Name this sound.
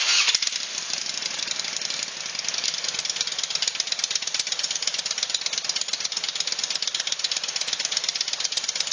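motorcycle engine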